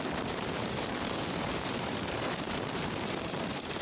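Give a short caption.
Heavy wind blowing across the microphone of a boat-mounted camera, a loud steady rushing over water streaming past the hull of a sailboat heeled in strong wind.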